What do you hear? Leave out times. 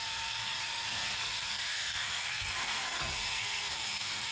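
Electric dog grooming clippers running with a steady buzz as they cut through an Airedale terrier's coat, with a few brief low thumps from handling.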